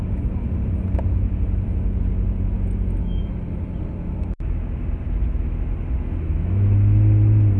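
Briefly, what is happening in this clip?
Highway traffic: car engines and tyres running continuously, with slow sweeping changes in pitch.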